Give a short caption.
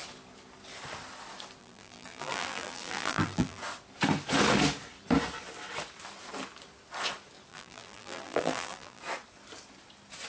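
Greensand moulding work: a metal moulding flask handled and turned over on a wooden moulding board.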